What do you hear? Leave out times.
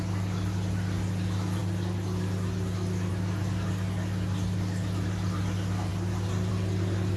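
Steady low hum of marine aquarium equipment running, with a faint wash of circulating water.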